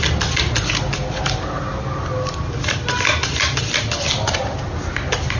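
A deck of playing cards shuffled overhand from hand to hand: a quick, irregular run of light card clicks and slaps, loudest around the middle.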